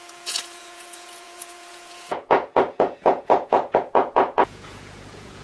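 A quick run of about ten hammer taps, roughly five a second, from the hammer head of lasting pincers knocking the leather upper down onto the insole of a shoe on its last. Before the taps there is a faint steady tone and a few light clicks.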